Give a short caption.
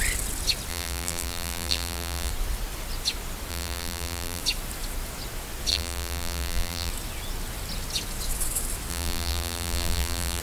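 Common starlings calling: scattered short chirps and clicks throughout.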